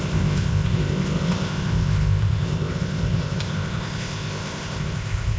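Diesel car engine running under load, its revs sagging and rising again a few times as it tries to pull the stuck car out of deep holes.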